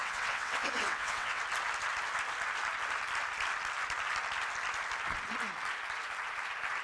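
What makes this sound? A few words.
applause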